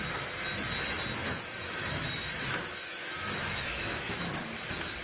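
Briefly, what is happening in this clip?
Stick vacuum cleaner running: a loud, steady rush of air with a constant high motor whine, swelling and dipping slightly as it is worked over the floor.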